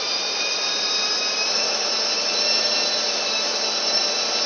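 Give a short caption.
Electric ducted fan (a FreeWing EDF unit in a 3D-printed handheld blower, on a 4S battery) running at high speed: a steady rushing of air under a multi-tone whine.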